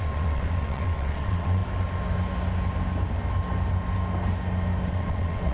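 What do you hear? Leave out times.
Diesel locomotives rolling past at close range with their engines running.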